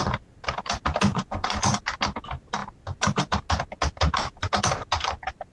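Computer keyboard typing: a run of quick, irregular keystrokes that stops near the end.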